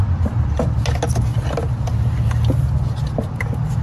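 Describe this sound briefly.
Rear ignition coil pack of a 2001 Cadillac DeVille being wiggled down into place by hand.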